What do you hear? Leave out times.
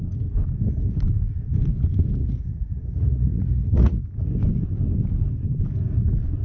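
Hikers' footsteps on a dirt trail strewn with dry leaves, over a steady low rumble.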